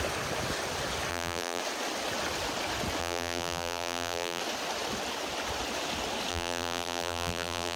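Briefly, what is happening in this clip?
Small, shallow stream running over stones and rocks.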